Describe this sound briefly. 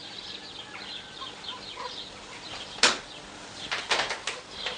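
Small birds chirping and twittering in the background.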